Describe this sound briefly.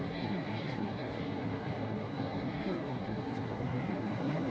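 Running noise of a 700 series Shinkansen heard inside the passenger cabin: a loud, steady low rumble and rush with a faint steady high-pitched whine over it.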